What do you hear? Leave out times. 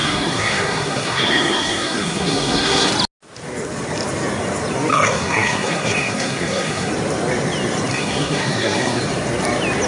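Pheasant-tailed jacanas calling in short pitched notes, some gliding up or down, over a steady wetland background hiss.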